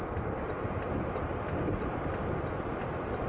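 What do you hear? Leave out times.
Road noise heard from inside a car on a wet road: tyre hiss and the engine running.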